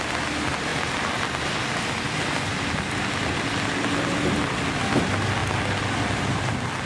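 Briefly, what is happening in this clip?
Steady rain falling on a wet street and pavement, an even hiss.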